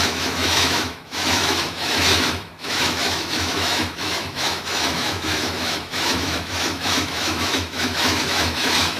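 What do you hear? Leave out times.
A test-rig robot's pair of motor-driven kite-line winches running in short back-and-forth spells as they reel line in and out, replaying a stored kite-flying pattern: a rough, rasping mechanical whirr over a low hum, with frequent brief stops.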